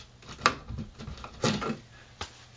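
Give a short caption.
Blue plastic electrical box being pried out of a drywall cutout with a screwdriver and a flat metal pry tool: irregular scraping and knocking of metal on the plastic box.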